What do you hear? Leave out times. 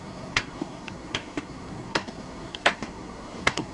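Footsteps of two people walking down stairs and on across the ground.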